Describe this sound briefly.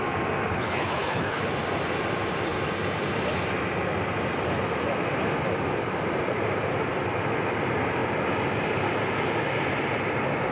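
Boeing 737-800's CFM56 turbofan engines running at taxi power, a steady jet engine noise with no rise or fall.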